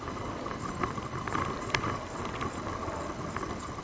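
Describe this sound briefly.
Bicycle rolling fast over a dirt and gravel trail: continuous tyre rumble with small jolts and rattles, picked up by a body-worn action camera.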